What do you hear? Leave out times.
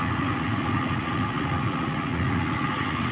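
New Holland 1545 combine harvester running steadily as it harvests rice: a constant low engine hum with a steady higher machinery whine over it.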